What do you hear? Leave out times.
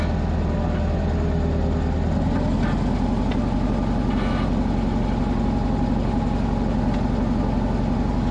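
Caterpillar D11 bulldozer's diesel engine running under heavy load as it drags tractors and a dump truck on tow straps; the steady engine drone shifts in pitch a few times, with occasional sharp clanks.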